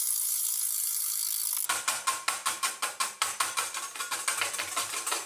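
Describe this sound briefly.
Wire balloon whisk beating egg whites in a stainless steel bowl.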